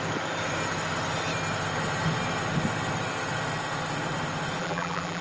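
GBRF Class 66 diesel locomotive's EMD two-stroke V12 engine running at low power as it reverses slowly away, a steady low hum.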